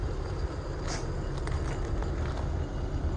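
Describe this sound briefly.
Lifted Jeep's engine running at low revs as it crawls slowly down a steep, rutted dirt gully, a steady low rumble.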